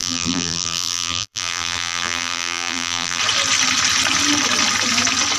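Fish pieces in a rice-flour and gram-flour batter deep-frying in hot oil in a steel kadhai: a steady sizzle with fine crackling.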